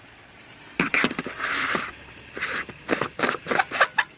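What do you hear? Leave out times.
Handling noise from a camera being fitted to a rifle scope's eyepiece.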